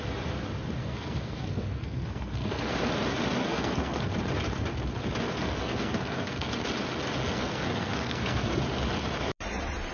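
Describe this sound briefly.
Cyclone storm noise: strong wind and rushing rain and water, with wind buffeting the microphone.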